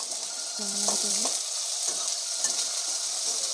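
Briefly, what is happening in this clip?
Sliced onions sizzling in hot oil with garlic in a steel kadai, stirred with a metal spatula that scrapes and knocks against the pan.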